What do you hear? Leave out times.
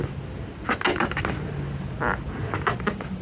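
Hands with long fingernails handling and squeezing a filled latex balloon.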